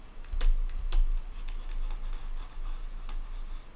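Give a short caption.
Scattered clicks and light scratching from a computer mouse and keyboard at a desk, over a steady low hum.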